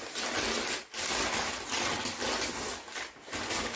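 A food package's wrapping rustling and crinkling in uneven bursts as it is handled and turned over.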